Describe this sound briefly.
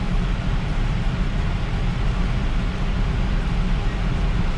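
Steady low road and tyre rumble heard inside the cabin of a 2026 Tesla Model Y, an electric car, cruising at about 39 mph.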